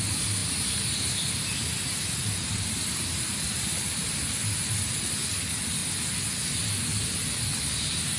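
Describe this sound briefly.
Steady outdoor ambience: a continuous high-pitched drone over a low rumble.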